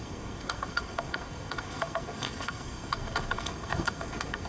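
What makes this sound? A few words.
paper pages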